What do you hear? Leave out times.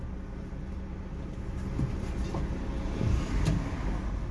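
Volvo truck's diesel engine and road noise heard from inside the cab while driving.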